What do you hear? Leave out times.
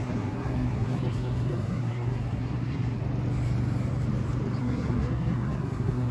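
An engine running at a steady speed: a low, even hum that holds its pitch throughout.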